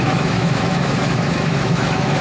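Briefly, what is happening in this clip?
Coconut-husk grinder (cocopeat and cocofiber machine) running steadily, driven by a small petrol engine while it shreds coconut husk into fibre.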